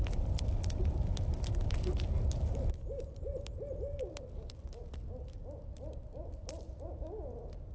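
An owl hooting in a series of short hoots, a quick run of about five about two and a half seconds in, then evenly spaced ones roughly two a second, over faint scattered clicks. Before it, a louder noisy stretch with crackling cuts off abruptly.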